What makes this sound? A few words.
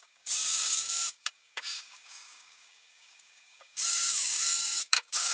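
cordless drill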